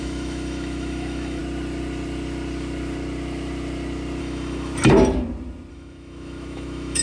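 A steady machine hum like an engine running. About four and a half seconds in comes one loud clunk, and a short light click follows near the end.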